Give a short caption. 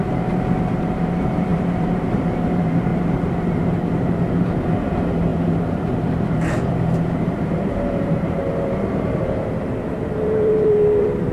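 Tokyu 7700 series electric train running, with a steady rumble of wheels on rail and wind noise at the front cab.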